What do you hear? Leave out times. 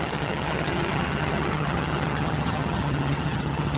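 2011 Yamaha Cygnus-X scooter's single-cylinder engine running through a JOSHO1 Hyper Racing aftermarket exhaust, idling steadily.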